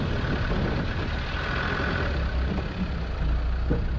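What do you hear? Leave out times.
Land Rover 4x4 engine running steadily at low speed, a strong low drone heard close to the vehicle as it creeps over grass towards a ramp.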